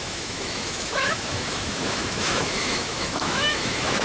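Domestic cat giving two faint, short meows, one about a second in and another near the end.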